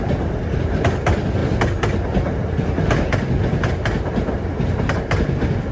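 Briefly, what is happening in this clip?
Electric passenger train, a Hyundai Intercity+ trainset, running past close by.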